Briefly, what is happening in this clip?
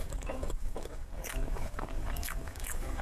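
A person chewing a mouthful of chestnut cream layer cake close to a lapel microphone: irregular mouth clicks and chewing noises.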